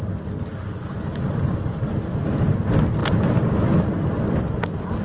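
Steady low rumble of outdoor harbourside ambience, with a few faint clicks about three and four and a half seconds in.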